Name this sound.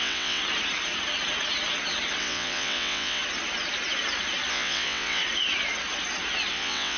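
birds and insects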